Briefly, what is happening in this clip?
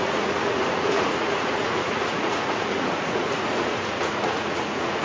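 Steady background hiss.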